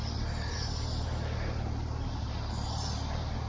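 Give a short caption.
An off-road vehicle's engine idling steadily.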